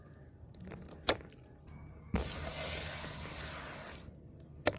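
Gloved hands sloshing in a bucket of watery mud slurry. A sharp click comes about a second in, then a loud burst of splashing and swishing lasts from about two and a half to four seconds in, and two more sharp clicks follow near the end.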